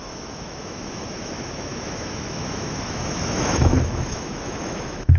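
Ocean surf washing around a camera held at water level, building as a wave breaks over it and loudest about three and a half seconds in. Near the end, water slaps and knocks against the camera.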